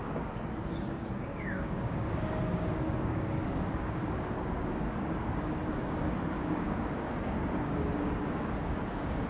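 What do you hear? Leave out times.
Steady outdoor background noise of distant city road traffic, with a few faint, short, high bird chirps now and then.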